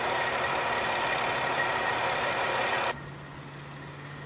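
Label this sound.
crane engine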